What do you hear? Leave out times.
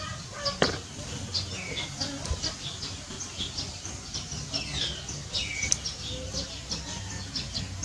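Birds chirping in many short, quick peeps and downward-sliding calls, with a few sharp clicks.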